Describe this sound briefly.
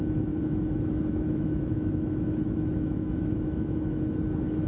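Cabin noise inside a Boeing 737-700 descending to land: the steady rush of air and the drone of its CFM56-7B turbofan engines, with a strong steady low hum and a fainter high whine over it.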